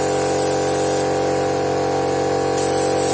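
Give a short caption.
Gravity-feed paint spray gun hissing as paint is sprayed onto a car bumper, in long passes broken by a few brief pauses where the trigger is released. A steady mechanical hum runs underneath.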